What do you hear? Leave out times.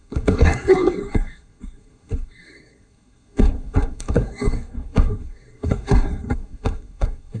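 Soft thumps and taps on a blanket-covered bed where a kitten is playing: a couple of thumps early on.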